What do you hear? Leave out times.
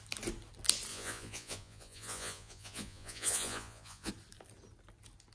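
Hands squeezing, kneading and stretching bead-studded slime, giving dense runs of crackling, popping clicks.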